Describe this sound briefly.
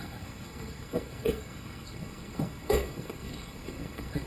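Scattered light clicks and knocks as a Tecumseh HSK70 engine's connecting rod is worked by hand onto the crankshaft inside the open crankcase, trying to line it up; about eight knocks.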